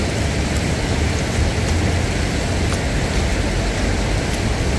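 Steady rushing of flowing river water, an even hiss with a low rumble underneath.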